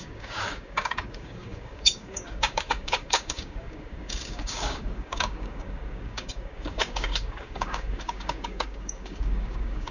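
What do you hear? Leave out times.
Irregular light clicks and taps of a small screwdriver taking screws out of a laptop's plastic bottom case, over a low steady hum.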